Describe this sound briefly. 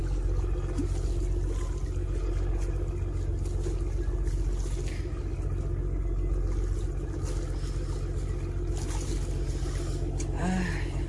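A steady low engine drone with a constant hum, the kind made by a boat engine running in a harbour.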